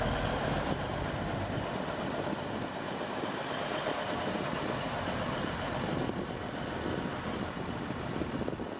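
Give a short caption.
Heavy truck engines running.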